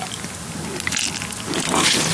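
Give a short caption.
Wooden spoon mixing and pressing steamed rice soaked in soy-sauce crab marinade on a plate, close to the microphone: an irregular string of short sticky clicks and scrapes of the spoon against rice and dish.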